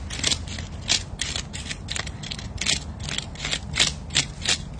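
Handheld fish scaler scraping the scales off a large mutton snapper on a wooden cutting board, in quick repeated rasping strokes about three a second.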